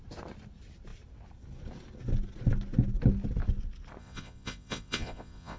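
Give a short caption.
Scattered thumps and clicks of someone moving about and handling things.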